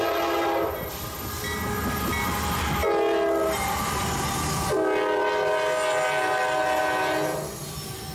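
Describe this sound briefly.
Freight locomotive's multi-note air horn sounding in blasts as the train passes close by.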